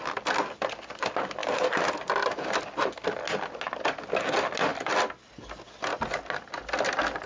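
Thin clear plastic toy packaging crinkling and crackling in irregular bursts as hands work an action figure and its parts free of it, with a brief lull a little past halfway.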